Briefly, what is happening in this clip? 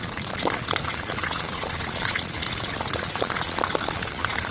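Rainwater pouring off the edge of a concrete slab in thin streams into a puddle: a steady splashing dense with small drop splashes.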